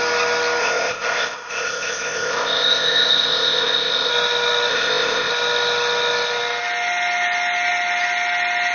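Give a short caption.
A few light knocks and clicks.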